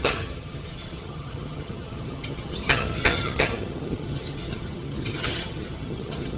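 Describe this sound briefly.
Metal shovel blade striking and scraping stony, sandy soil.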